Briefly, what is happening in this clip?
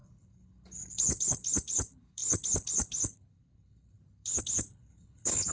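Male blue-crowned hanging parrot (serindit) calling.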